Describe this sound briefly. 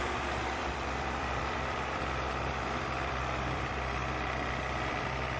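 Belarus 820 tractor's four-cylinder diesel running steadily under load while pulling a plough through the field.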